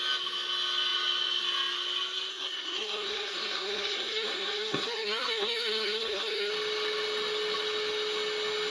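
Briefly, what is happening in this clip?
A small motor running steadily.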